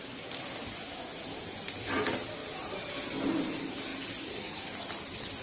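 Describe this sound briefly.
Sliced shallots sizzling steadily in hot coconut oil in a small pan, stirred now and then with a spoon as they fry toward golden brown.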